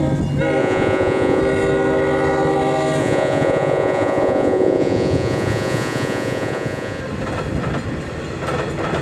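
Long Island Rail Road diesel locomotive sounding its multi-note air horn as it approaches, with a brief break about half a second in. The chord drops in pitch as the locomotive passes, then gives way to the rumble and clickety-clack of bilevel coaches rolling by.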